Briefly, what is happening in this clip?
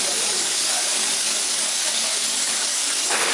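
Fish sizzling on a hot grill: a steady, dense hiss.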